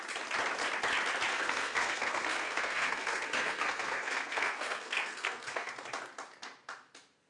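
Audience applauding after a speech: a dense run of clapping that thins to scattered claps and dies away near the end.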